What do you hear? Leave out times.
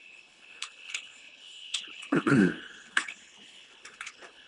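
Keys pressed on a PC keyboard, about a dozen scattered clicks, over the steady high hum of the running computer.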